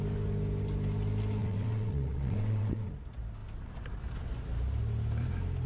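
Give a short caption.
Off-road 4x4's engine heard from inside the cab, running under load at a steady note.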